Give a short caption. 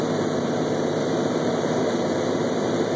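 Cessna 206's piston engine and propeller running steadily in flight, heard from inside the cabin.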